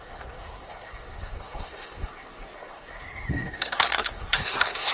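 Shallow river running over stones. About four seconds in, close, louder splashing in the water as a landing net is dipped into the shallows.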